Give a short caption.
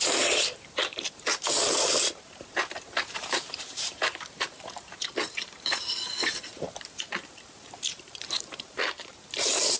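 Close-up mukbang eating sounds.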